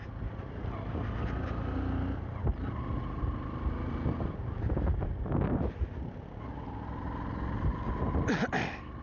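Motorcycle being ridden along a road: engine running with a steady low wind rumble on the microphone, and a brief loud rush of noise about eight seconds in.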